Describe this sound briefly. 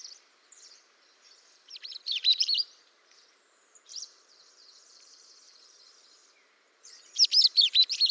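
Songbirds singing and chirping.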